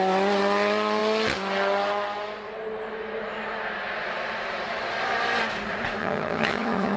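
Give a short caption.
Race-prepared touring cars driven flat out one after another, engines revving high and dropping at each quick gear change, with tyre squeal as they take the corners.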